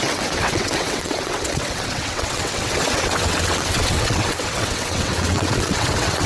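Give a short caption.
Hail falling steadily on parked cars and the street: a dense hiss made up of many small clicks of hailstones striking.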